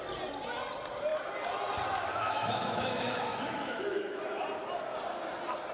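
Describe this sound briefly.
Live sound of a basketball game in a gym: the ball bouncing on the hardwood court among the voices of players and spectators, echoing in the large hall.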